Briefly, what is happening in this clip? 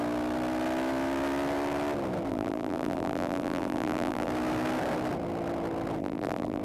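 Geon Dakar GNS300 300 cc enduro motorcycle engine under throttle while riding.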